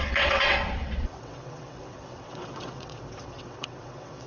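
Small metal hardware and aluminium frame parts clinking in a short loud burst near the start. After about a second it gives way to a faint steady low hum with a few light ticks.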